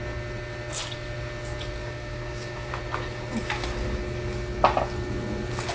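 Wet eating sounds of children chewing and sucking on chicken feet: scattered smacks and small clicks, the loudest about five seconds in, over a steady low hum.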